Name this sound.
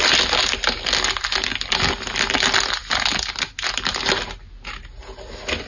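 plastic bag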